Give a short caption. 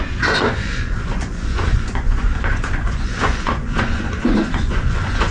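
Irregular metallic clinks and knocks of hand tools and small parts during hand work on a dirt bike's frame and tank.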